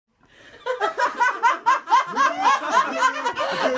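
High-pitched laughter in rapid repeated pulses, about four or five a second, starting just under a second in.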